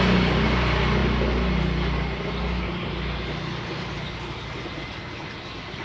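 A motor vehicle engine hums steadily, then fades away over the first two to three seconds, leaving a low background rumble.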